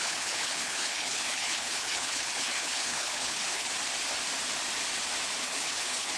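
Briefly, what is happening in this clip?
Water pouring down a stepped rock cascade into a pond: a steady, bright rushing.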